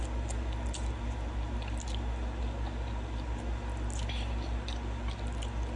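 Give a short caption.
Close-up eating sounds of a person chewing and slurping 2x spicy noodles.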